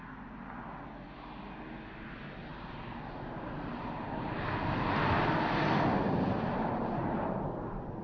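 BMW 6-series Gran Turismo driving past, its tyre and engine noise swelling to a peak about halfway through and then fading away.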